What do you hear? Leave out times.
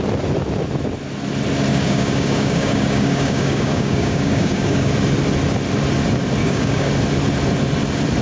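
Tow boat's engine running steadily at speed, with wind buffeting the microphone and water rushing from the wake.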